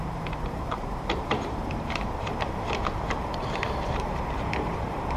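Hand screwdriver turning the mounting screws of a sliding patio door handle: faint, scattered small clicks and ticks over a steady low background noise.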